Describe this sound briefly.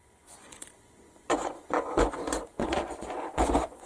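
Plastic model-kit parts and sprues clicking, knocking and scraping as a hand rummages through a box of parts.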